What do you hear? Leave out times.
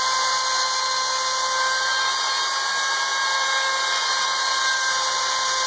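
Homemade CNC router milling a white plastic plate.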